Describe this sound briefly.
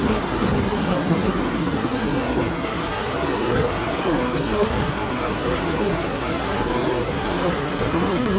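Whitewater river rushing over granite boulders.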